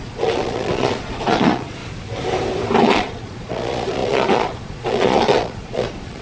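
A hairbrush drawn through long, wavy hair: about five swishing, rasping strokes, roughly one a second, each building to a sharper scrape at its end.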